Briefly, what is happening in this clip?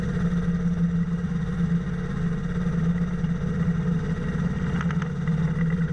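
Flying boat's engine running steadily at low throttle.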